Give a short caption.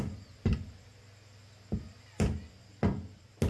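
Steel tire irons clinking and knocking against a steel wheel rim and tire bead as a large tire is levered off the rim.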